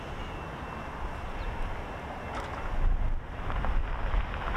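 Wind buffeting the microphone over the low rumble of an approaching VIA Rail diesel passenger train led by a GE P42DC locomotive; the buffeting and rumble get louder about three seconds in.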